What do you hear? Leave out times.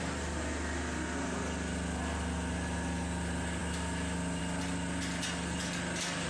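Hydraulic crimped wire mesh machine running: a steady motor hum, with scattered metallic clicks and clanks as the mesh is worked.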